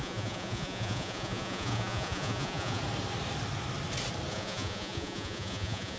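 Steady low outdoor background rumble, with a brief faint click about four seconds in.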